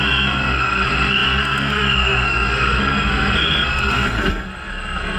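Small electric motor of a radio-controlled car whining, its pitch wavering up and down with the throttle, over the rumble of the wheels. The whine cuts off about four seconds in as the car runs into long grass.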